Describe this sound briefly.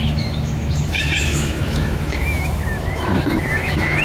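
Birds chirping in the background, scattered short calls that rise and fall, over a low steady background hum.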